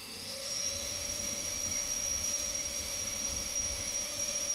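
Handheld electric micro-motor rotary tool running with a steady high whine, rising slightly in pitch at the start as it comes up to speed, its bur working a 22k gold earring.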